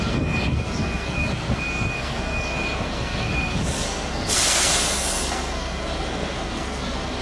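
Asphalt paver and the dump truck feeding it running steadily, a diesel rumble with a thin high whine that stops about three and a half seconds in. Halfway through, a loud hiss lasts about a second.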